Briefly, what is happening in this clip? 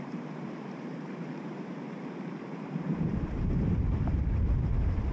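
Wind blowing across the camera microphone as a steady hiss.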